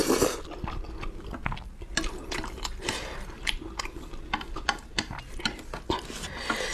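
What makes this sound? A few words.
noodle slurping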